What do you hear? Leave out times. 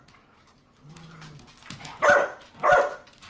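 A dog barking during rough play among several dogs: seven short, sharp barks, each one separate.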